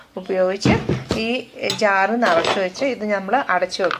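A woman talking: continuous speech with only a brief pause just after the start.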